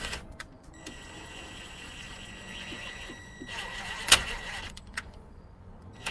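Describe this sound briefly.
Ryobi cordless impact wrench running in several bursts.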